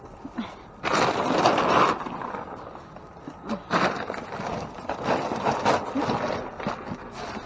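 Plastic trash bags rustling and crinkling, with things scraping as they are shifted by hand, in several bursts: about a second in, around four seconds, and again around five to six seconds.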